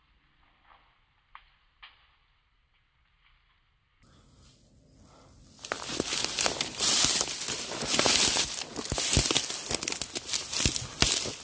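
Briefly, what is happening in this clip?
Dry reed stalks crackling and rustling as someone pushes through a dense reed bed on foot.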